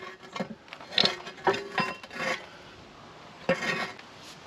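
Steel parts of a mini excavator thumb and its pivot pin clanking and clinking: a run of metal knocks with a brief ringing, about six in the first two and a half seconds, then a longer scraping clank about four seconds in as the thumb is worked off its pin.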